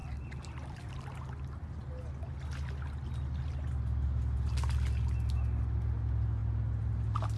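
Water splashing as a hooked fish thrashes at the surface close to the bank, in a few sharp splashes, the strongest about four and a half seconds in and again near the end, over a steady low rumble.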